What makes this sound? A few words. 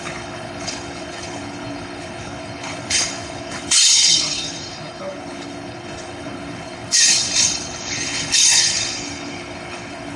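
metal knocks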